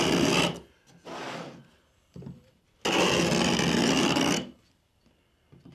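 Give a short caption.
Table saw running.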